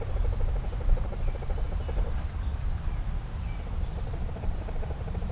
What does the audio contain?
Soundscapes > Nature
Sounds recorded on a farm, using a Zoom H5. Chickens, bugs, light wind, trucks out in the distance. The ambiance of a warm late summer day.